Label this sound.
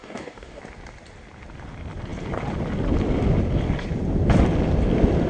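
mountain bike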